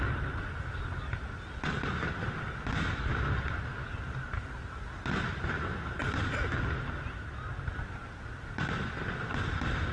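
Aerial firework shells bursting in a public display: a string of sharp bangs at uneven intervals over a continuous low rumble.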